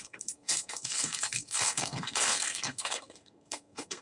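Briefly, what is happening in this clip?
Foil wrapper of a Donruss baseball card pack being torn open and crumpled.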